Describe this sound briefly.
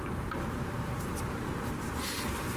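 Gloved hands handling an aluminium gearbox bell housing and its broken-off piece: a few light clicks and taps.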